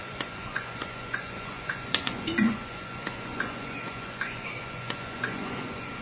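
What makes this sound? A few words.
menu click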